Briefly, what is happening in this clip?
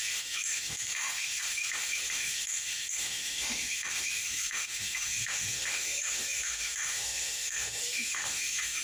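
Ginger sizzling and crackling in hot oil in an aluminium saucepan. The sizzle starts suddenly as the ginger goes in and keeps a steady level.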